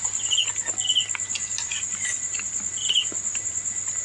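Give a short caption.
Insects trilling steadily at a high pitch.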